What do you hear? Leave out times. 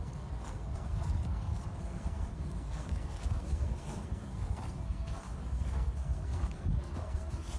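Footsteps of several people walking through long grass, a run of irregular soft scuffs and thuds over a steady low rumble.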